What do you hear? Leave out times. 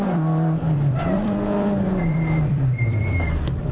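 Renault Clio II RS's two-litre four-cylinder engine at full race effort, heard from inside the cabin.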